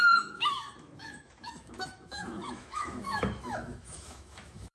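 Five-week-old Boerboel puppies whining and yipping: a few loud, high-pitched cries in the first second, then fainter whimpers and yips, cutting off suddenly near the end.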